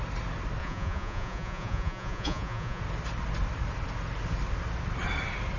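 Steady low rumble of workshop background noise. Near the end a short hiss is followed by a single sharp metallic click as an air impact wrench is picked up and handled.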